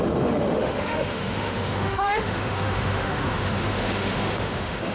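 Wind buffeting the microphone in flight under a tandem paraglider, a loud even rumble that drops away after about a second and a half. About two seconds in there is a short cry from a voice.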